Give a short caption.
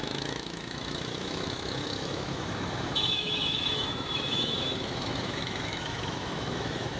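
Busy street traffic of motor scooters and cars running past, starting suddenly after a short quiet moment.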